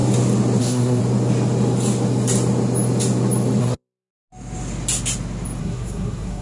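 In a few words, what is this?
factory machinery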